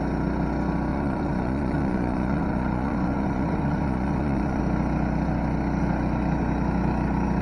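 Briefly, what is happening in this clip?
Hudson Little Oscar band sawmill sawing through a red oak log: its small gasoline engine runs steadily under load while the band blade cuts along the length of the log.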